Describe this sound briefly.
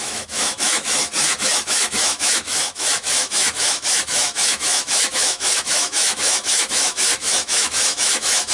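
Handsaw cutting through an old, weathered timber beam.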